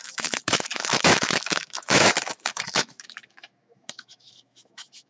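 Foil trading-card pack being torn open and crinkled, a dense crackling for about three and a half seconds, then a few faint ticks as the stack of cards is handled.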